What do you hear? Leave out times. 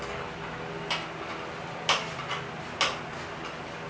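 A metal hand tool clicks sharply against the fasteners and plastic of a motorcycle's front headlight cowl as it is worked loose, about six irregular clicks. A steady low hum runs underneath.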